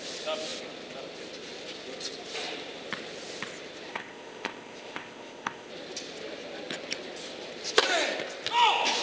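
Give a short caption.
Indoor tennis hall between points.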